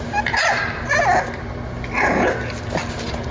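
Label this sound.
dog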